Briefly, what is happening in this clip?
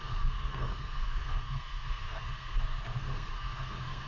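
Wind rumble and handling noise on a camera carried along a trail, with scattered light footsteps and a steady high background hum.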